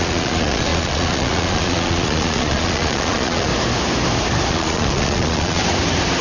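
Surf breaking and washing up a sandy beach: a steady rush of water that hardly rises or falls.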